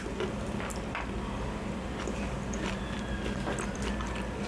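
Close-miked chewing of food, with scattered sharp crunchy clicks, over a steady low hum.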